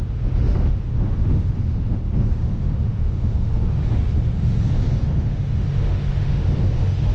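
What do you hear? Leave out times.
Small motorcycle's engine running steadily while riding at low speed, with wind buffeting the microphone.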